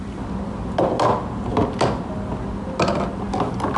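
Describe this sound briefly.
Small plastic bottles and other items knocking and clicking as they are lifted out of a desk drawer and set down on a wooden desktop: a series of light, irregularly spaced knocks.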